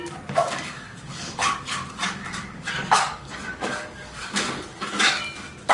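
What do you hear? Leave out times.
Eating sounds at the table: rice being mixed by hand with poppy-seed paste on plates and chewed, with small clinks of the plates, coming in short irregular bursts.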